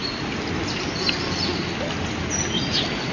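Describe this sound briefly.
Small birds chirping and whistling faintly over steady outdoor background hiss.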